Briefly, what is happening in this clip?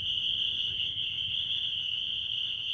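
A dense spring frog chorus of spring peepers and chorus frogs calling together. It forms a steady, high-pitched shrill wall of overlapping peeps and trills.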